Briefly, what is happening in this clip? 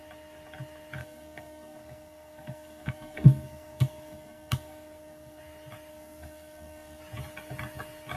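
Steady electrical hum made of several pitched tones, with scattered soft clicks and knocks at irregular intervals.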